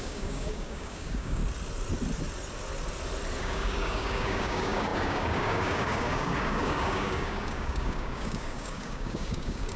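Outdoor traffic noise with a low wind rumble on the microphone. A vehicle passes about halfway through, swelling and then fading.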